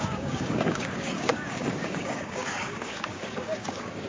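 People talking in the background outdoors, with a few separate sharp knocks that fit a horse's hooves striking the ground as it gaits past.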